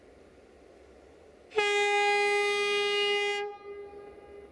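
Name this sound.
train horn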